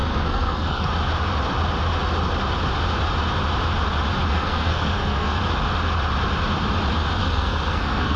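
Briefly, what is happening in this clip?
Wind rushing over the microphone together with a Kawasaki Ninja ZX-10R's inline-four engine running at a steady highway cruise. The rush is loud and even throughout, with a heavy low rumble from the wind buffeting.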